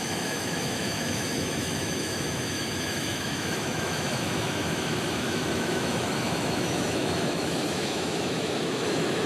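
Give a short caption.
Lockheed Martin F-35A Lightning II's single Pratt & Whitney F135 turbofan running on the ground as the jet taxis.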